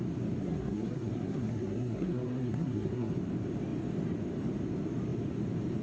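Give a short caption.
Steady low roar inside the cabin of a Boeing 787-8 airliner in flight, heard from a rear window seat: engine and airflow noise, even throughout.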